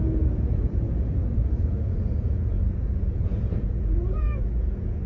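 Steady low rumble of a road vehicle in motion, with one short cry about four seconds in that rises and then falls in pitch.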